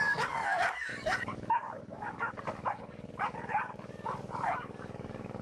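A dog yelping and barking in agitation at a threatening toy tiger: a high drawn-out yelp at the start, then a quick run of about eight sharp barks.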